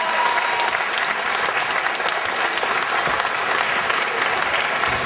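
Crowd applauding steadily: a dense, even patter of many hands clapping. A thin, steady high tone sounds over it at the start and stops about half a second in.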